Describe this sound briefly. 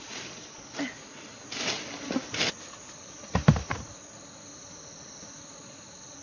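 Insects drone steadily and high-pitched in the forest throughout. Early on, footsteps and rustling run through dry leaf litter as a length of green bamboo is carried.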